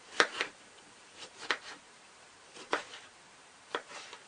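Kitchen knife dicing a tomato on a plastic cutting board: four sharp taps of the blade hitting the board about a second apart, with softer cuts between.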